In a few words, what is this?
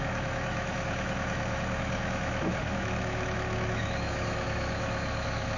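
skid steer engine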